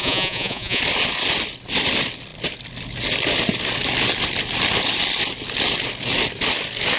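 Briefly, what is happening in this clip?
Thin plastic bag crinkling and rustling in irregular bursts as hands work it off a statue's small ornate chair.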